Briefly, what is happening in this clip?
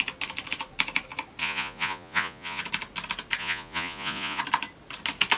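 Bifrend iMagic G-MASTER Custom LED mechanical keyboard with clicky blue switches being typed on.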